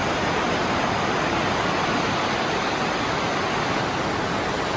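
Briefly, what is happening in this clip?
Floodwater rushing and churning across a flooded station concourse: a loud, steady rush of water.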